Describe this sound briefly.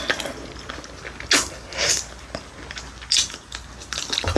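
Close-up eating sounds of a person chewing and sucking meat off a pork back-bone from gamja-tang.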